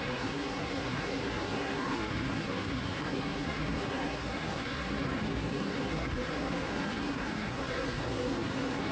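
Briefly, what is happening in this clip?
Steady hum and whir of a powered-up DMG Mori NLX2000SY CNC turning center and its auxiliaries, with a few steady tones over an even machine noise.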